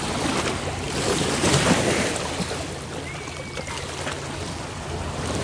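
Small, choppy bay waves lapping and washing in at the water's edge, building to a louder wash about one and a half seconds in, with wind on the microphone. A low, steady motor hum runs underneath.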